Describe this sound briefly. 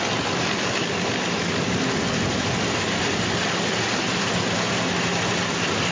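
The Ford Model A four-cylinder engine on a 1931 Gleaner pull-type combine running steadily.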